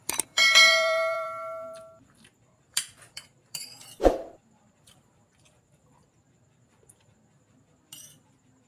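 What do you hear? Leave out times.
A spoon knocking and clinking against bowls during a meal, with two louder dull knocks.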